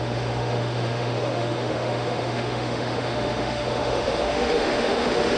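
Running Vitronics XPM3 820 reflow oven: a steady rush of air from its convection fans over a low, even hum, growing slightly louder toward the end.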